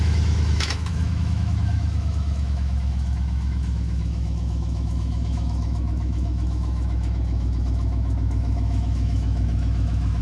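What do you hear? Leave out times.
Car engine idling steadily and slowly getting louder.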